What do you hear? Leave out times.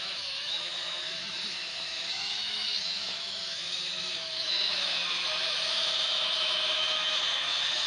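Small toy camera quadcopter's four little motors and propellers whining in flight.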